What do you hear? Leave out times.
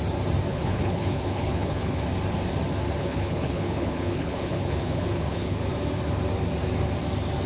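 Gravity-feed spray gun hissing as it sprays black paint onto a car bumper, over the steady drone of the paint booth's ventilation.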